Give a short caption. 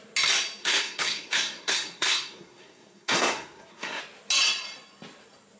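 Metal striking a blacksmith's anvil, with sharp ringing clanks.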